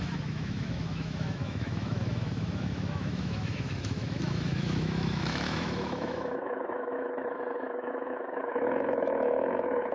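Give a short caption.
Off-road motorcycle engines running.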